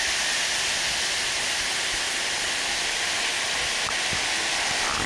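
Steady, even hiss of background noise, with a single short click about three and a half seconds in.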